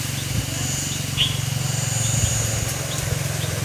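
Outdoor ambience of short, repeated bird chirps and a high insect buzz that comes and goes, over a steady low hum.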